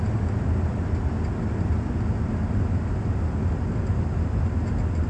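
Steady cockpit noise of a light aircraft with its Rotax 914 engine throttled back for a power-off glide: a low engine and propeller drone with airflow hiss over it.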